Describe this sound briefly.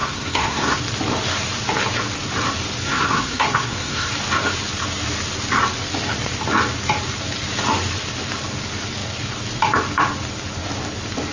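Vegetables frying in oil in a steel pan, sizzling, while a spatula scrapes and stirs them.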